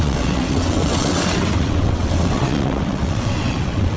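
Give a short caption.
Double-stack intermodal freight train rolling past at close range: a steady heavy rumble of steel wheels on the rails, with repeated clattering as the wheel sets pass over the track.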